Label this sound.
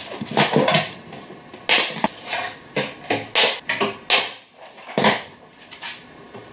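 cordless drill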